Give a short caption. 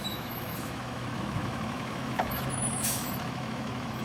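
Autocar garbage truck's engine running steadily as the truck pulls up and idles, with several short sharp hisses and clunks from its air brakes.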